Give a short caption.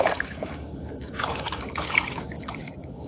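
Small water splashes and drips among marsh reeds over a steady low rumble.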